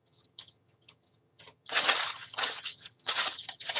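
Foil trading-card pack wrapper being torn open and crinkled: a few faint clicks of handling, then loud crinkling in several bursts starting about two seconds in.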